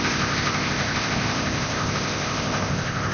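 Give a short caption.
Steeltrac threshing machine running steadily with a loud, continuous mechanical noise that does not change pitch or level.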